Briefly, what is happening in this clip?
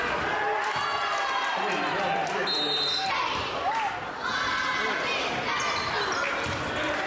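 A basketball being dribbled on a hardwood gym floor during live play, with players and spectators shouting and talking in the echoing gym.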